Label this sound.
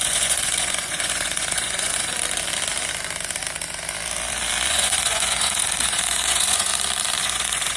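motorcycle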